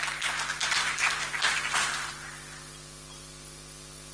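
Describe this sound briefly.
Steady electrical hum from the sound system.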